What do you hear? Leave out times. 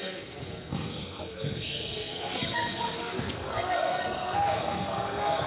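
A basketball bouncing on a hardwood gym floor during play.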